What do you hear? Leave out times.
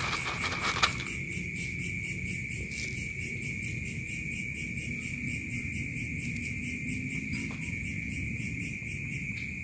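Night insects such as crickets trilling steadily.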